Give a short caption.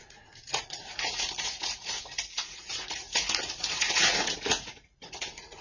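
A trading-card pack's wrapper being torn open and crinkled.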